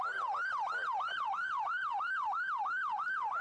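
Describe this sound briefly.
Police car siren on a fast yelp.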